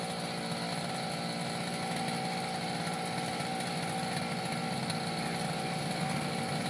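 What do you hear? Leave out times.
Backpack brush cutter's small engine running steadily at an even pitch while it sits on the ground, not cutting.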